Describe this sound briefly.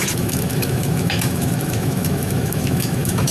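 Metal ladle and utensils clinking against a wok and pans, over a steady low hum.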